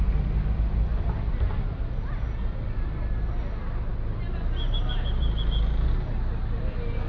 Hai'an Rd., Kaohsiung City - A lot of tourists
A lot of tourists, In the small square, High school tours, Hot weather, Birds